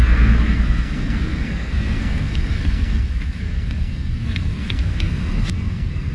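Low rumble of street traffic, loudest as a vehicle passes close near the start. Later come a few light clicks from a metal spoon against a plastic-wrapped plate as food is cut.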